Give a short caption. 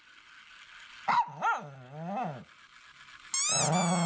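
A Shih Tzu barking and growling in repeated bursts.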